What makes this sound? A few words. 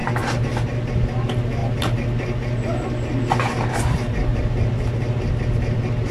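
background hum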